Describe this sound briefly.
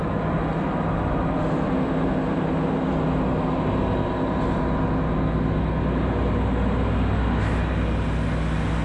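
Diesel engine of a tracked heavy-equipment machine running steadily under load, heard from inside its operator's cab.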